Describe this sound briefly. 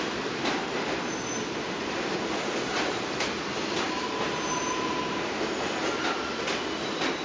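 New York City subway train moving along a station platform: a steady rumble with clatter from the wheels and repeated short, high wheel squeals.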